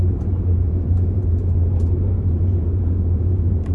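Steady low rumble of a moving passenger train heard from inside the carriage, with a few faint clicks.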